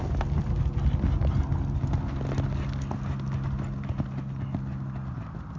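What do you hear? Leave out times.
Horse hoofbeats on soft arena dirt as a horse lopes around a barrel pattern.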